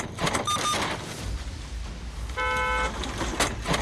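A car horn blares, then a tractor's front-loader bucket crashes into an SUV with a sharp crunching impact, followed by short high beeps. The sequence of horn, crash and beeps is heard twice, about three and a half seconds apart.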